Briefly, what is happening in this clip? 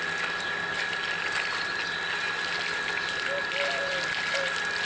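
Water running from a garden hose and splattering onto a cow and the muddy ground as the cow is washed, a steady hiss with many small splashes. A faint steady high tone sits underneath.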